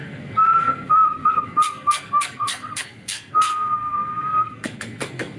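A person whistling a steady note, held about two seconds with a slight wobble, then again for about a second. A quick run of sharp clicks comes during the first note and a few more near the end.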